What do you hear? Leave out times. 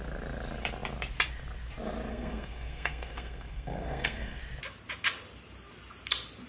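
Cat purring steadily close to the microphone, with scattered small clicks over the purr.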